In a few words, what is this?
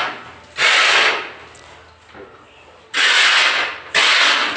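sandpaper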